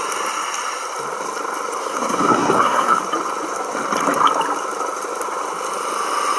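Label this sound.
scuba bubbles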